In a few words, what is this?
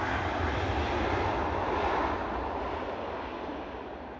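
jet airliner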